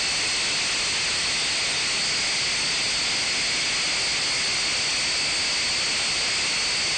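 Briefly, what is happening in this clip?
Blade 180 QX quadcopter's four motors and propellers whining steadily, very loud and close as heard by the aircraft's own onboard camera, the pitch shifting a little now and then as it flies.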